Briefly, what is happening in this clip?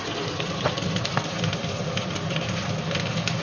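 Flour-dusted cod steaks sizzling steadily in hot oil in a frying pan.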